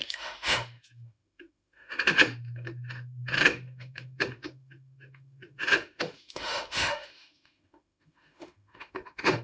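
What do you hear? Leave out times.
A #3, 6 mm carving gouge pushed by hand through mahogany, making a string of short scraping cuts at irregular intervals as it pares away saw marks.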